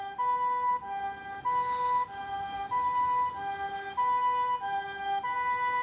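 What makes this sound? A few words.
ambulance siren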